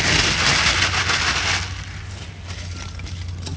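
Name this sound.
charcoal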